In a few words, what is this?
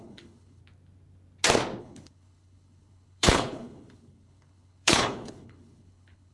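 airsoft pistol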